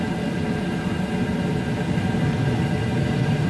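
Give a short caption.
Boeing 737-800's CFM56-7B turbofan engines heard from inside the passenger cabin at low taxi power.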